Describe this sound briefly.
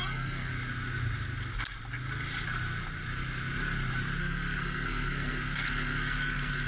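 A motor vehicle's engine running steadily at a fairly even speed, with a bumpy rumble.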